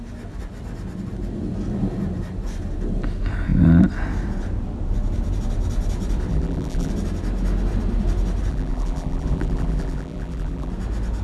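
Black Sharpie marker scratching and rubbing across paper as it fills in a drawing's eyes solid black. A brief louder low sound comes about three and a half seconds in.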